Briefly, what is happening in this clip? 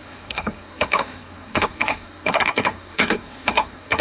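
Keystrokes on the Epson HX-20's built-in keyboard: a string of short, sharp key clicks at an uneven typing pace, some in quick pairs.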